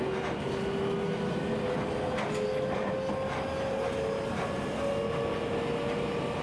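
Seibu 9000 series train's Hitachi IGBT-VVVF traction inverter and motors whining under way, heard inside the car, the whine climbing slowly in pitch as the train gathers speed. A few wheel clicks over rail joints come through the running noise.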